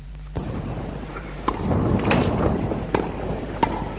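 Tennis ball struck back and forth in a rally: a few sharp pocks, the clearest two about three seconds in, over crowd noise that comes in about half a second in and grows louder near the middle.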